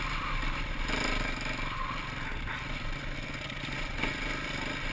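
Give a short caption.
KTM dirt bike's engine running as it is ridden along a rough trail, heard from the rider's helmet, its note swelling and easing a little with the throttle.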